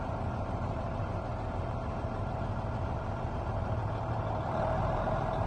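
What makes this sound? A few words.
truck engine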